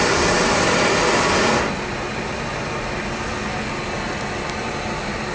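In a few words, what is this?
fire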